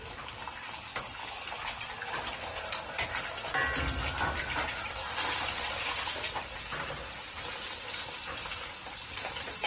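Eggs frying in a cast-iron skillet: a steady sizzle with scattered small taps and clicks, swelling to a louder sizzle about five and a half seconds in.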